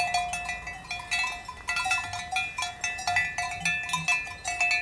cows with bells, st. gallen
the sound of switzerland... recorded aug 30th, 2008.